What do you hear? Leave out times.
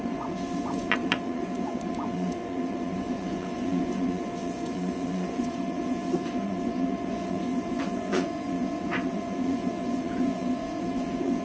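CoreXY conveyor-belt 3D printer mid-print: its stepper motors run in a busy, constantly shifting drone under a steady high whine, with a few faint ticks.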